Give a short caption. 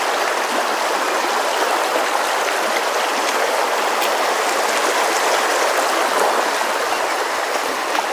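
A small creek running: a steady, even rush of flowing water.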